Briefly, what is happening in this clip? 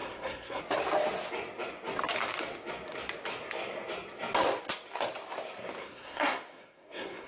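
Laminate flooring planks being handled and set down onto a stack on a concrete floor, the wood clattering and knocking.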